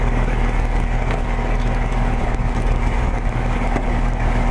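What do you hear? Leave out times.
2007 Carrier central air-conditioner condensing unit running: a steady hum from its Copeland scroll compressor, over the rush of the condenser fan.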